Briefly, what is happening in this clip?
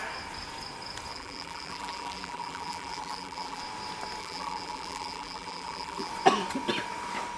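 Wet mud being squeezed and patted by gloved hands.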